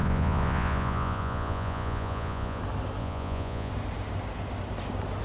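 Road traffic noise: a passing vehicle's low engine drone fades about half a second in, leaving a steady rumble of traffic.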